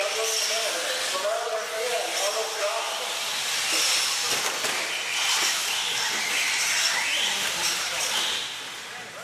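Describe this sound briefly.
Radio-controlled 4x4 short-course trucks running on an indoor dirt track, a steady hiss of motors and tyres, with indistinct voices in a large hall.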